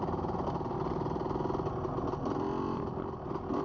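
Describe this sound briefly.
Dirt bike engine running as the bike is ridden, its pitch rising and falling with the throttle.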